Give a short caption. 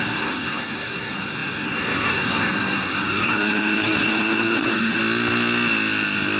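Dirt bike engine being ridden, revving up and down as the throttle is worked, with the throttle lifted briefly a few times. A few sharp knocks stand out over the engine.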